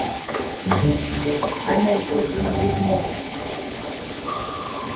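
Diced onion and chili sizzling in olive oil in an electric skillet, the onion starting to brown. A wooden spatula stirs and scrapes through them, knocking against the pan about once a second early on.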